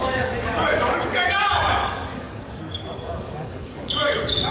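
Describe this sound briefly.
Basketball bouncing on a hardwood gym floor during play, with players and spectators talking and calling out, echoing in the large gymnasium.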